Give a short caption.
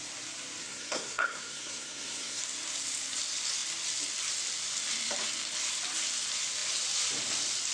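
Sliced onions sizzling in hot oil in a nonstick frying pan while a wooden spatula stirs them: a steady frying hiss.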